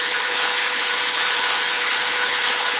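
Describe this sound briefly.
Electric drill running at a steady speed with its bit held against a smartphone's glass screen, a steady whine over a grinding hiss.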